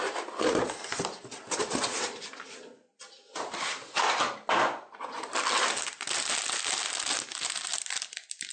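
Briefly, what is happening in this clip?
Plastic packaging crinkling as it is handled: a clear plastic bag around a graphics-card support bracket and a metallic anti-static bag, in irregular bursts with short pauses.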